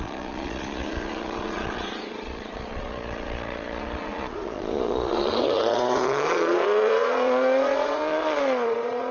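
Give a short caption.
Muscle cars accelerating hard away from a car meet, the engine note climbing with revs.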